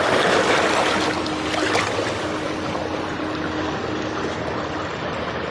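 Small sea waves washing in over barnacle-covered rocks at the shoreline, loudest about half a second in, then easing into a quieter trickle and swash as the water drains back between the rocks.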